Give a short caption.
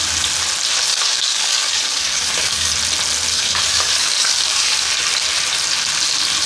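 Masala-coated fish steaks frying in hot mustard oil in a pan.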